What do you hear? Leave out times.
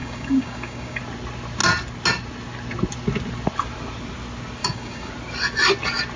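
A few sharp clinks and knocks of kitchen utensils and cookware, such as a metal fork against a saucepan or plate, scattered with gaps between them.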